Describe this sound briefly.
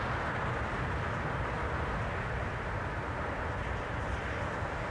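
A car driving at a steady speed: constant road and tyre noise with a low engine hum, unchanging throughout.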